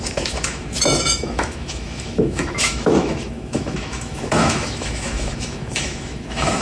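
Plastic food containers and a glass mixing bowl knocking and clinking as they are set down and moved on a table: a few separate sharp knocks, the loudest about three seconds in, the first about a second in ringing briefly.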